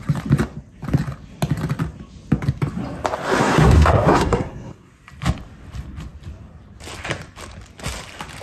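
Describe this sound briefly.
Irregular handling noises: rustling and crinkling, with scattered knocks and clicks.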